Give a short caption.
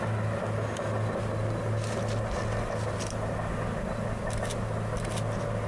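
Chemins de Fer de Provence diesel railcar running across a viaduct: a steady low engine drone with scattered light clicks.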